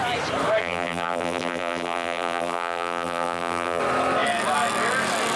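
Derby-style race car engines revving up on the track, rising steadily in pitch for a few seconds, with voices of nearby spectators over them.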